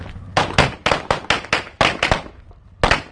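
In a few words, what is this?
pistol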